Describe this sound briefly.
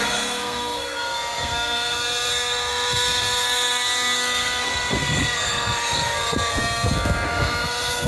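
Radio-controlled model helicopter flying aerobatics.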